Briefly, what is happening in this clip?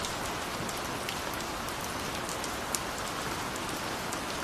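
Steady rain: an even hiss with many small drop ticks scattered through it.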